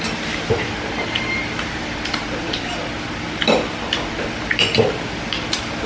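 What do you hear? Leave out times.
Metal spoons and forks clinking and scraping against a metal wok and plates in irregular, scattered taps over a steady low hum.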